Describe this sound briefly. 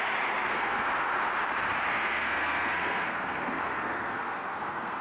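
Road traffic.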